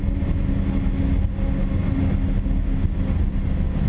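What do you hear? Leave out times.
Steady cabin noise in a Boeing 777-200ER beside the wing as it rolls on the ground after landing: a low rumble with the hum of its GE90 engines at low power.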